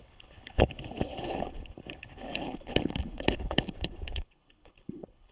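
Underwater sound: a rushing water noise dense with scattered clicks and knocks, with one sharp loud knock about half a second in. It drops away abruptly about four seconds in, leaving only faint clicks.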